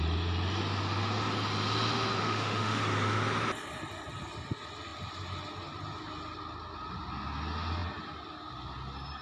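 Heavy diesel engines of a Komatsu PC300 excavator and a dump truck running at a mine loading face, the engine note stepping up shortly after the start as the excavator works. The sound drops and changes abruptly about three and a half seconds in, and the engine swells again near the end.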